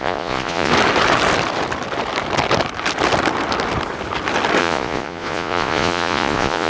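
Plastic greenhouse cover rustling and crinkling as it is unfolded and handled, rising and falling in uneven swells.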